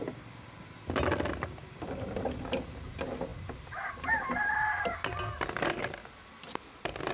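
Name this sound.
rooster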